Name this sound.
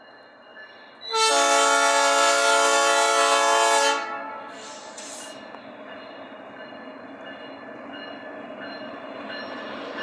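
freight train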